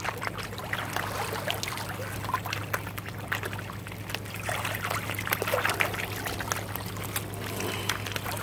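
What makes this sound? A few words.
water splashing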